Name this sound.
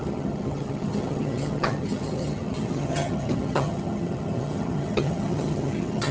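spatula and pan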